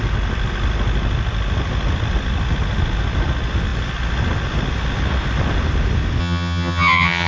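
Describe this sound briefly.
Steady low rumble of a vehicle.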